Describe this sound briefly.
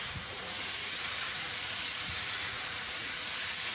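Dosa batter sizzling on a hot, newly seasoned cast iron dosa tawa while a steel ladle spreads it round in circles.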